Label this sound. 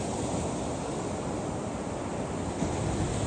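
ocean waves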